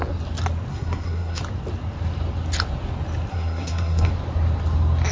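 Wet chewing and smacking of big mouthfuls of bubble gum: scattered short clicks and squelches, over a steady low hum.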